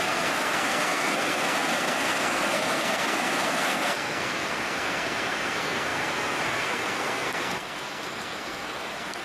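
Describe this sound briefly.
Rushing water of the North Fork Skokomish River, a steady hiss of current and rapids.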